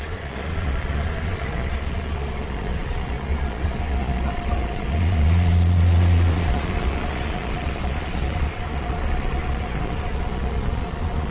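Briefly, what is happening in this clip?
City street traffic dominated by a heavy vehicle close by.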